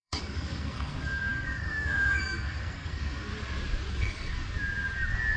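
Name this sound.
wind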